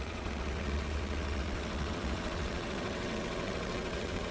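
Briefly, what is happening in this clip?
Caterpillar 257B2 compact track loader's diesel engine idling steadily.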